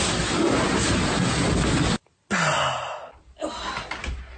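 Handling noise as a small table is shifted about, then, after a short break, a woman's breathy sigh that falls in pitch.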